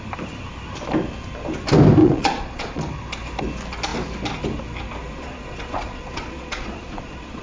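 Key working in a door lock: irregular metallic clicks and rattles of the lock and handle, with one louder bump about one and a half seconds in.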